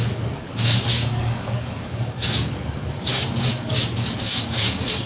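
Hair spray bottle spritzing onto hair in a series of short hissing bursts, about ten, some in quick succession in the middle.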